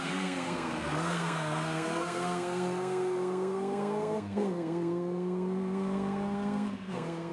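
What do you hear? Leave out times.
Rally car engines at hard throttle through corners, the pitch rising and falling again and again with revving, lifts and gear changes. Two abrupt cuts split the sound into three separate passes.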